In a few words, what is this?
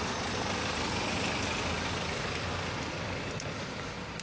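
road traffic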